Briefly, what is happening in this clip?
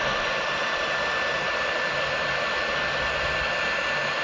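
Electric heat gun running steadily, its fan blowing hot air onto heat-shrink tubing over crimped wire terminals, with a thin steady high tone over the rush of air.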